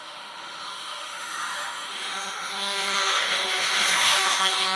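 Four-cylinder stock race cars driving past close by at speed, their engines' steady drone swelling to its loudest about three and a half to four and a half seconds in and starting to fade near the end as they go by.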